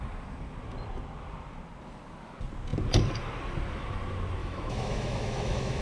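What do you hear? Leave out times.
Petrol-station fuel dispenser pump whirring while a motorcycle's tank is filled.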